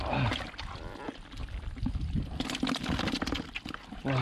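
Live catfish slapping and splashing as they are tipped from a woven bamboo basket into a plastic bucket, with many short wet knocks and clicks and a denser clatter about two and a half seconds in.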